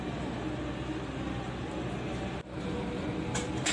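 Steady low hum and rumble inside a passenger train coach standing at a station platform, with two short sharp clicks near the end.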